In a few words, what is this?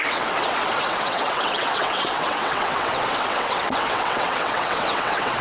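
duckling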